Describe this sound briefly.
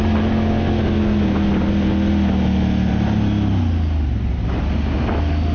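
Side-by-side UTV engine running under way.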